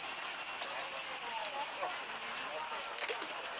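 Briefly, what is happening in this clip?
Cicadas singing.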